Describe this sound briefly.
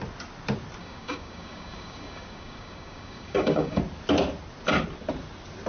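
Scattered clicks and knocks of a small pry bar working trim loose from a wooden window frame.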